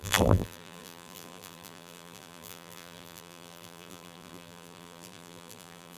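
A single thump about half a second in, then a thick cream sauce simmering in a skillet, with faint scattered bubbling pops over a low steady hum.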